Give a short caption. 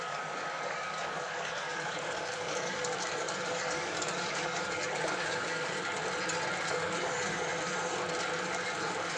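XGJ560 wood pellet mill running steadily on pine sawdust, a steady machine hum under a dense, fast rattle of fresh pellets dropping out of the mill onto its metal outlet.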